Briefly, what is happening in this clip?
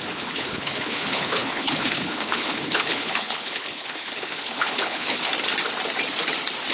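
Hail and rain pelting a concrete pavement: a steady, dense patter of countless small ticks.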